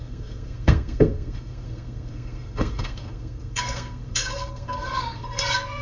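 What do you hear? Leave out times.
A metal utensil tapping and scraping in a skillet of ground beef as it is drained into a strainer in the sink, over a steady low hum.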